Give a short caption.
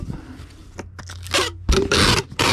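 Parcel being packed: irregular scraping, crunching and rustling of a cardboard box and packing material being handled.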